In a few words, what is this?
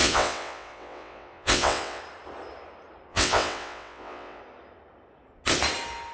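rifle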